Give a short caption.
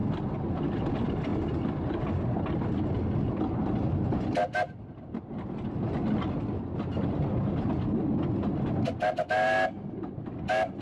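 Kerr Stuart Wren class narrow-gauge steam locomotive running, heard from its footplate as a steady rumble. Its steam whistle sounds very loud.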